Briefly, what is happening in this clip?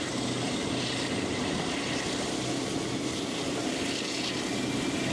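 Diesel-hauled heritage passenger train running along the line, heard from an open coach window: the coach wheels clattering over the rails, with a steady diesel engine drone from the locomotive ahead.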